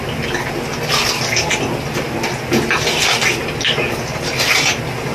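Wet chewing and lip-smacking of people eating braised pork humba with their hands: a run of short moist smacks and clicks from about a second in, over a low steady hum.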